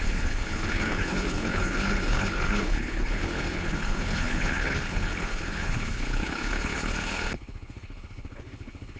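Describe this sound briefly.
Sport quad engine running under varying throttle while riding over leaf-strewn ground.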